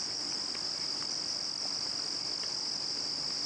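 Steady high-pitched chorus of crickets trilling without a break, with a few faint clicks.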